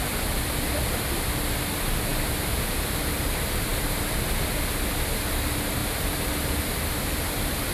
Taipei, Taiwan - Man-made waterfall
Wanhua District, Taipei City, Taiwan, 3 November 2012